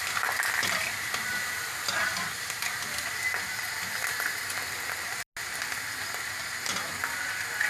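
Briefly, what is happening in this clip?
Kerupuk crackers deep-frying in hot oil in a wok.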